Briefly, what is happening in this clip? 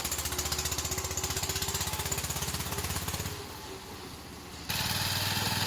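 Single-cylinder diesel engine of a two-wheel power tiller running with a fast, even chugging while it hauls a trailer loaded with bricks. The chugging drops back briefly a few times.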